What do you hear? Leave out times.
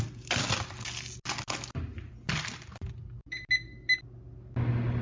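Microwave oven keypad beeping.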